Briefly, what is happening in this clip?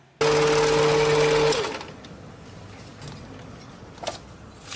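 Mini lathe motor running with a steady whine.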